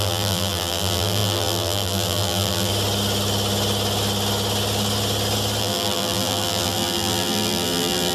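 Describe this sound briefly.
The 180-horsepower engine and pusher propeller of a Velocity S-FG running steadily at high power during the takeoff roll, heard from inside the cabin.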